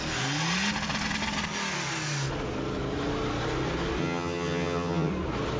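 Off-road 4x4's engine revving up and falling back, then running steadily with small changes in engine speed, as while crawling over rough ground.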